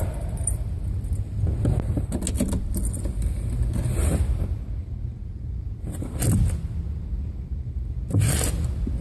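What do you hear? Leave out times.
Scattered clicks and rustles of a boot shifting on a car's pedals, over a low steady hum, with the engine not yet started.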